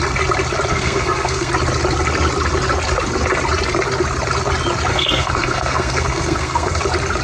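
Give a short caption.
Small woodland stream trickling steadily over rocks.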